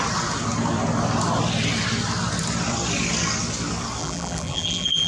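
A steady low mechanical drone runs under a light hiss. About five seconds in comes one short, sharp high-pitched chirp.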